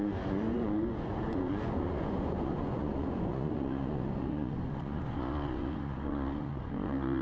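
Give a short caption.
Husqvarna motocross bike engine revving hard and backing off again and again, its pitch climbing and dropping through the gears, heard from the rider's helmet camera.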